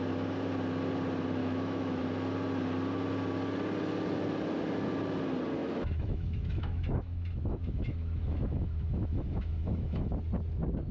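A steady motor hum with hiss for about six seconds, then a sudden change to a vehicle driving over rough ground: a low engine hum with many short knocks and rattles.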